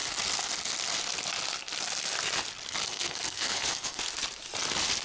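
Packaging crinkling and rustling as an aquarium pump is pulled out of its cardboard box, with a louder rustle about four and a half seconds in.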